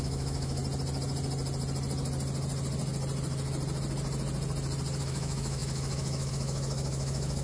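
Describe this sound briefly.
Robinson R44 helicopter running on the ground during a tail rotor balance run, its engine and rotors heard from inside the cabin as a steady drone with a strong low hum that does not change.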